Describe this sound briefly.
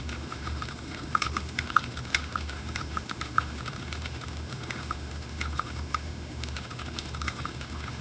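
Continuous fast typing on a 60% mechanical keyboard with Cherry MX linear switches.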